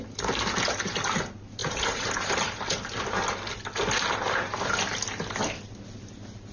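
A hand swishing and squeezing through warm milk in a plastic bowl to dissolve fresh yeast: an irregular wet sloshing that dies down about five and a half seconds in.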